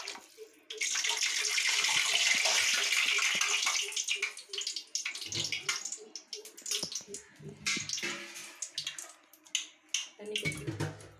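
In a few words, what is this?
pouring water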